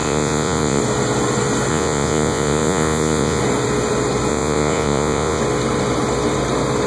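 Aquarium pump running: a steady low hum under even hiss, with a faint constant tone.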